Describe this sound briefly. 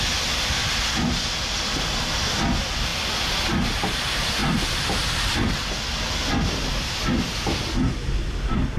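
0-6-0 saddle-tank steam locomotive pulling away with a train.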